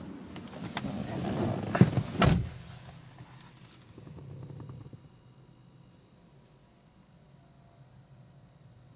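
Inside a Mercedes-Benz C200 CDI's cabin, a rising rush builds and ends in two sharp thunks, like something shutting, about two seconds in. A short hum follows a couple of seconds later, then a faint steady hum.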